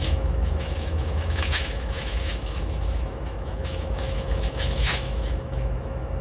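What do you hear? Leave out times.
Something crinkly crumpled and rubbed between gloved hands.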